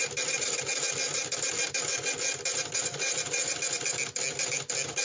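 Kitchen ticket printer rattling out an order: a fast, dense mechanical clatter over a steady high whine.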